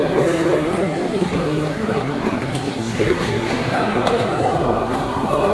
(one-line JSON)
{"title": "Church at Kotor, Czarnogóra - (220) BI Tourists inside church", "date": "2017-07-16 15:18:00", "description": "Binaural recording of tourist visiting church.\nSony PCM-D100, Soundman OKM", "latitude": "42.43", "longitude": "18.77", "altitude": "9", "timezone": "Europe/Podgorica"}